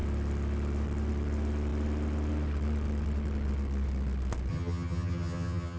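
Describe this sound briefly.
Mk I Lotus Cortina's Lotus-Ford twin-cam four-cylinder engine under way, heard from inside the cabin.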